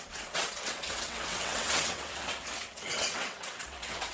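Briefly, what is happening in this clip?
Clear plastic wrapping on a mattress crinkling and crackling loudly as the wrapped mattress is lifted and turned.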